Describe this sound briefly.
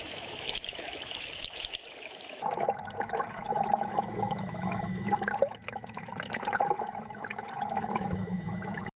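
Water noise heard underwater: a steady hiss with scattered clicks.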